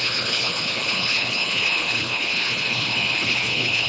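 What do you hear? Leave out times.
Knocks and clicks as a Moulinex mini chopper's motor head is fitted onto its plastic bowl.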